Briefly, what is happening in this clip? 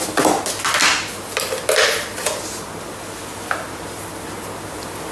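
Plastic kitchen containers and lids handled on a benchtop: several short knocks and clatters.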